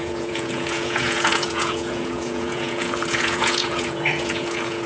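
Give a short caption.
Hand kneading and squeezing a moist mix of shredded cabbage and vegetables with flour in a glass bowl: soft squishing and rustling, with occasional sharp clicks of the hand knocking the glass.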